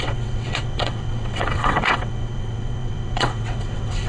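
Pages of a thick paper instruction booklet being turned and handled, with a few short paper flicks and taps, the loudest about two seconds in. A steady low hum sits underneath.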